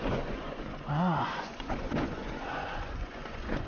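Mountain bike riding over a rocky trail: a steady low rumble of tyres and wind, with one sharp knock about two seconds in. The rider's voice is heard briefly about a second in.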